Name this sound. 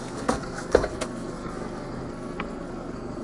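vehicle engine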